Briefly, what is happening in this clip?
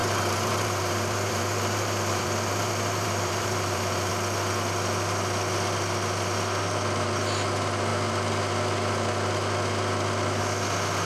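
Milling machine running.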